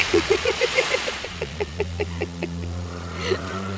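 A small child giggling in a quick run of short, pitched bursts that die away after a couple of seconds, over a steady low hum.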